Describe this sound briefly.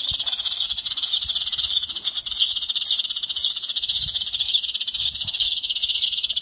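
Modded bird-trapping speaker, fitted with a 4.7 µF capacitor and a quartz piezo tweeter, playing a recording of sparrows chirping rapidly and without pause, high and bright. The sound is clear, not muffled or hissy.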